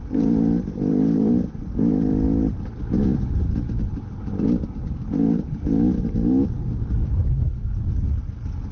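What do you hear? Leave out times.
Dirt bike engine revving as it is ridden, its pitch rising and falling with the throttle.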